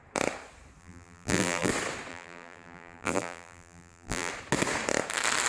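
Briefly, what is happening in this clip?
Superior Fireworks Elite compound battery (100 shots from 30 mm tubes) firing.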